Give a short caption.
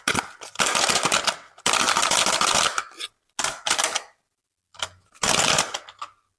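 Small cardboard toy box being handled and turned over in the hands.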